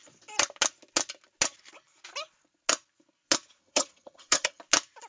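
Pneumatic brad nailer firing nails into base molding: about ten sharp shots at an uneven pace, a few tenths of a second to about a second apart.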